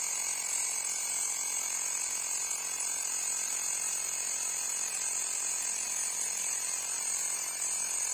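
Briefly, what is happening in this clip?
Xiaomi portable electric tyre inflator running steadily, pumping air into a motorcycle tyre that had been let fully down, with a continuous even motor-and-pump sound.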